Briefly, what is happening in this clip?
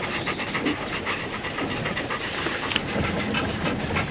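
Dogs panting heavily inside a car's cabin while the car rolls slowly over a rough gravel track, its tyres and body rumbling.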